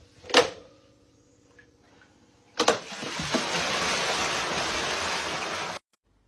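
A sharp knock, then a splash and a steady rushing pour as a plastic basin of wet grain feed and water is tipped into a fish pond; the pour cuts off suddenly.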